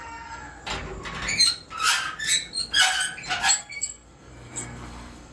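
Padlock and chain being worked loose on a metal security gate, then the gate pulled open: a quick run of metallic clinks, rattles and squeaks, loudest from about a half to three and a half seconds in.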